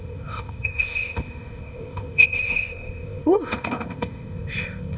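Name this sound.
exercise machine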